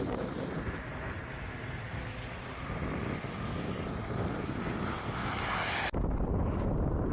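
Wind on the microphone together with the rush of passing highway traffic. About five and a half seconds in it cuts abruptly to a heavier, lower wind rumble.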